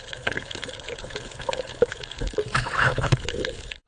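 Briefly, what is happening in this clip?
Underwater sound picked up by a camera in its waterproof housing: a steady wash of water noise with several louder, irregular gurgling bursts of bubbles and water movement.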